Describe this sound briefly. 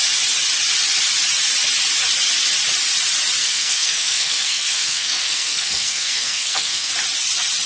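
Cream-based alfredo sauce sizzling steadily in a hot nonstick frying pan over browned chicken strips.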